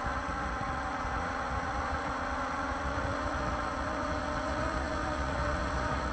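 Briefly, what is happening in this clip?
Walkera Scout X4 quadcopter's motors and propellers whining steadily in flight, heard from the drone's own onboard camera, over a low rumble.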